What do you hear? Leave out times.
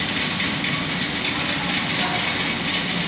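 Band-knife foam splitting machine with a vacuum conveyor belt running while it slices a foam sheet: steady, even machine noise that does not change.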